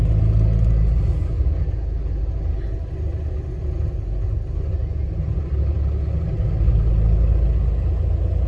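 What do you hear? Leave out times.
City route bus heard from inside the cabin while driving: a steady low engine and road rumble.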